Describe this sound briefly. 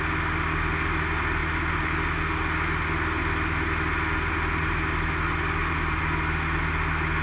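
Light single-engine aircraft's piston engine and propeller running steadily in flight, a constant drone with a rush of airflow, heard from inside the cockpit.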